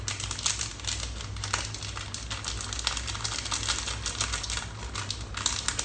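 Small plastic sachet of ground black pepper being crinkled and torn open by hand, a run of irregular crackles over a low steady hum.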